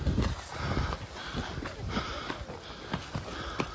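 Footsteps scuffing and crunching up a stony dirt slope, with scattered irregular clicks, the sharpest near the end, and the rustle of a nylon jacket rubbing close to the microphone.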